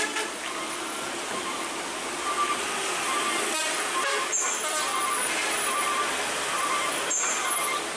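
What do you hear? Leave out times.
Heavy trucks running in low gear through a wet hairpin climb, over a steady wash of rain and tyre noise.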